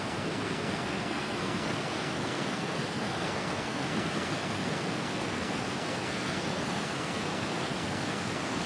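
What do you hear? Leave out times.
Waterfall and whitewater rushing over rock: a steady, loud rush of water.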